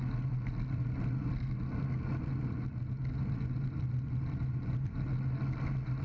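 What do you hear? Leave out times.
Steady wind rush and tyre rumble from riding a bicycle fast along a tarmac lane, with a few sharp knocks from bumps in the road.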